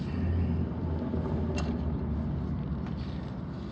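Steady low hum of an engine running, under a haze of outdoor background noise, with one light click a little under two seconds in.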